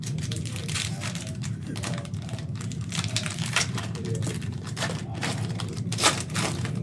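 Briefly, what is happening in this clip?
Crinkling of a plastic trading-card pack wrapper and a stack of cards shuffled and flicked through by hand: a run of irregular crackles.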